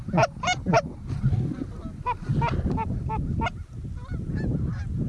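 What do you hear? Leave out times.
A flock of geese honking overhead, many birds calling at once in a dense, overlapping chorus of short honks.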